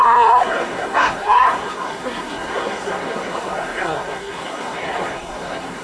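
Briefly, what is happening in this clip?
Spectators' voices from a rugby league crowd.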